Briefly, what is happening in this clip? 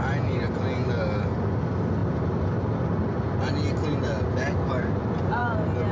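Steady low road and engine rumble inside a moving car's cabin, with short bits of voices now and then.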